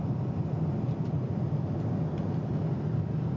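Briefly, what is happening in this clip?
Steady cabin noise of a Boeing 777-300ER in flight: the low drone of its GE90 engines and the rush of air past the fuselage, even and unbroken.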